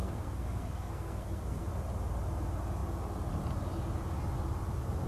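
Steady low rumble of distant jet aircraft engine noise, strongest in the bass and unchanging.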